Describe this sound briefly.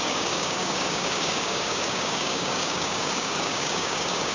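Steady rain falling on wet pavement: an even hiss with scattered faint drop ticks.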